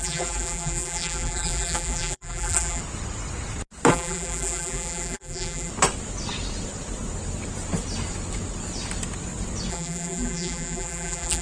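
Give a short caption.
Steady high insect chirring, with short falling bird chirps over it, and a few sharp knocks.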